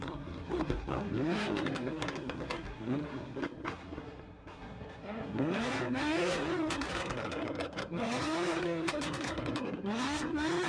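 BMW M4 F83's twin-turbo straight-six through an Akrapovic exhaust, free-revved several times while parked. Each rev rises and falls, some in quick double blips, with sharp pops and crackles on the overrun.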